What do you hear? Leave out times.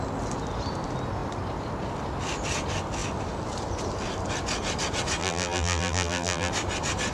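Hand saw cutting through a wooden pole.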